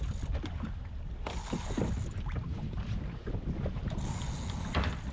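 Wind rumbling on the microphone aboard a fishing boat under way at sea, with a few short knocks.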